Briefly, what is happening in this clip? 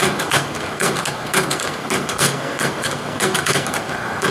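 Keys of a 1915 Underwood No. 5 manual typewriter struck one at a time.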